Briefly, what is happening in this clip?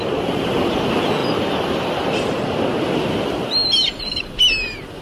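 Small birds chirping outdoors.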